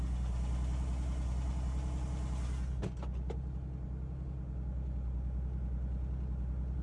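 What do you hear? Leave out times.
Robinson R44 Raven II helicopter's fuel-injected six-cylinder Lycoming engine being started: a few switch clicks.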